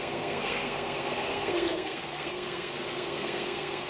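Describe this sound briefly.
Heavy diesel truck engine running steadily while a concrete mixer truck discharges concrete into a pump hopper.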